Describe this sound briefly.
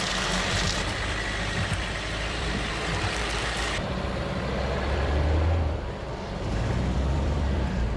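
Four-wheel-drive pickup driving a rough, muddy gravel track: engine running under load with tyre and wind noise.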